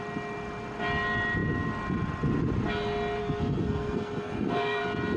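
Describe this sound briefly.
Clock tower bell striking the hour.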